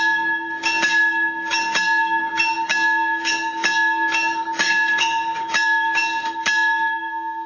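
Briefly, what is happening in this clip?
Two electric bells of an FS 64 railway level crossing ringing with rapid, even strikes: the warning that the crossing is closing for an approaching train.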